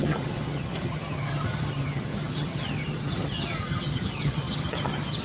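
Small birds chirping in the background, many short falling whistles, with a few light knocks and rustles as a baby monkey clambers on a plastic basket.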